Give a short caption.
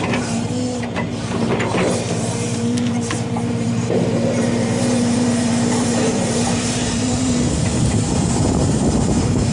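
Hydraulic knuckleboom loader on a Peterbilt log truck at work, with the truck's diesel engine running steadily to drive the hydraulics. A higher tone comes and goes as the boom moves, with a few knocks.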